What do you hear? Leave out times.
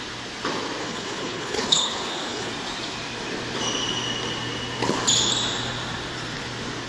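Tennis rally on an indoor hard court.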